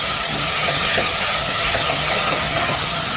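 Onion-tomato masala sizzling steadily as it is fried in oil in an aluminium pot, stirred round with a wooden spoon. This is the bhuna stage of cooking the masala, with a spoonful of water just added.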